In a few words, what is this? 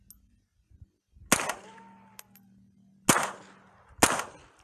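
rifle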